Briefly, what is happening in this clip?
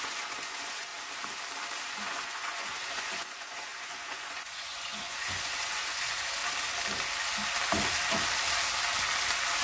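Sliced onions sizzling in a frying pan in a little oil with a splash of water added to stew them, stirred with a wooden spatula that scrapes and knocks against the pan now and then.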